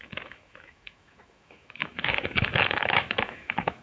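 Plastic Skittles bag crinkling as it is handled, a few faint rustles at first and then a dense crackling run from about halfway through.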